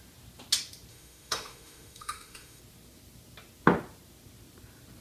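A few scattered light clinks and taps of a small drinking glass and a measuring spoon being handled on a kitchen counter, with one louder knock about four seconds in.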